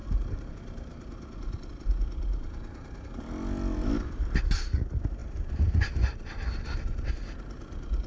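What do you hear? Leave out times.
Dirt bike engine idling on a stopped bike.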